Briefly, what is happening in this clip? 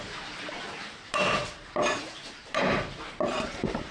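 Large kitchen knife chopping fresh turmeric root on a wooden chopping board: sharp, unevenly spaced knocks of the blade against the wood.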